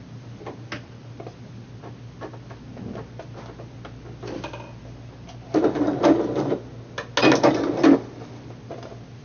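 Sewing machine stitching in two short runs about five and a half and seven and a half seconds in, with scattered small clicks of the machine and fabric being handled between them.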